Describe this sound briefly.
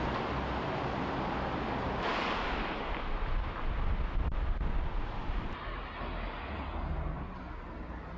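Road traffic on a busy city street: cars and a double-decker bus passing, with steady engine rumble and tyre noise.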